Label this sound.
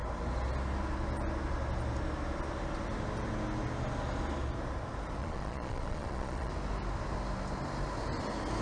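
fire truck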